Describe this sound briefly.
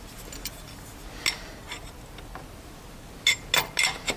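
Steel spanners clicking and clinking on a nut as a battery isolator switch is tightened onto its bracket by hand.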